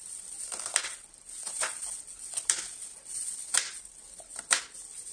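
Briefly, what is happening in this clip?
Onion being peeled by plastic-gloved hands, with soft rustling of skin and glove.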